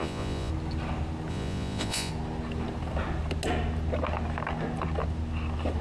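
Plastic wiring-harness connectors clicking and rattling as a plug is handled and pushed onto a sensor connector, with sharp clicks about two and three and a half seconds in. A steady low hum runs underneath.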